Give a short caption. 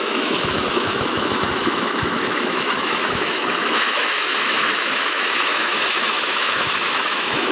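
Water gushing steadily from a pipe outlet into a shallow channel, a continuous rushing and churning.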